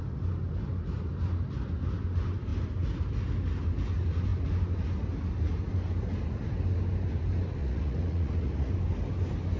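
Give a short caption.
BNSF autorack freight cars rolling past: steel wheels clicking in a regular rhythm over a steady low rumble.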